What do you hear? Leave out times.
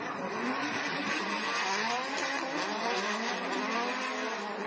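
Several drift cars sliding in tandem, their engines revving up and down over and over at high rpm, with tyre squeal and skidding.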